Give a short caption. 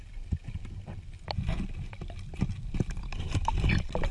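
Underwater gurgling and rumbling of water against the camera.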